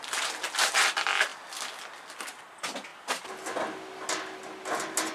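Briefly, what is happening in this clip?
Crinkling and rustling of plastic and stainless steel sheet being handled on a workshop bench, with knocks and scrapes.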